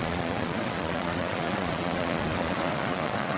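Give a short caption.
A small river's water rushing over a low weir, a steady spilling noise.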